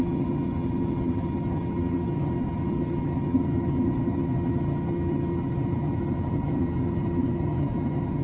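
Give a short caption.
Steady cabin drone of a Boeing 737-900ER climbing after takeoff, its CFM56-7B turbofans running at climb power, heard from inside the cabin as a constant hum and rumble.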